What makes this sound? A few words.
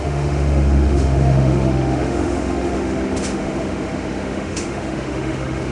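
hum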